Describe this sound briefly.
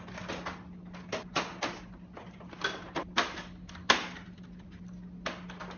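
Plastic clicks, knocks and scraping as the casing of a wall-mounted split air conditioner's indoor unit is handled and snapped back together.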